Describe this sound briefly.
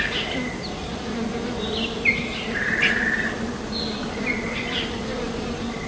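Honey bees buzzing as a steady low hum while they work the flowers for pollen. Songbirds chirp short repeated phrases over it.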